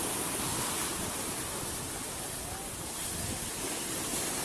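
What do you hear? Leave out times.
Steady rush of seawater churning and foaming along the hull of a moving vessel, rising and falling in slow swells, with wind on the microphone.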